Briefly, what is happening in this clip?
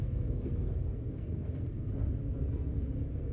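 Cabin sound of a double-decker bus on the move: the engine running under a steady low rumble of road noise, with frequent small rattles and clicks from the bodywork.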